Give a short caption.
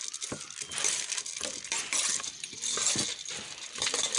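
Metal spoon stirring puffed rice mixed with chopped vegetables in a stainless steel bowl: a dry rustle of the grains with frequent irregular clinks and scrapes of spoon against steel.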